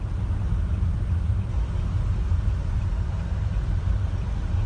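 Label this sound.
car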